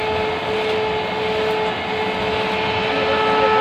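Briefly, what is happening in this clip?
Sawmill band saw running with a steady high-pitched whine over a low rumble.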